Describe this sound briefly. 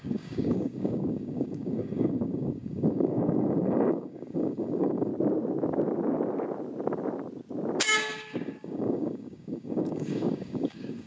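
Gusty wind buffeting the microphone.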